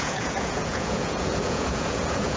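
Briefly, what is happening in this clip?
Small waterfall and rocky creek rushing in a steady, even hiss.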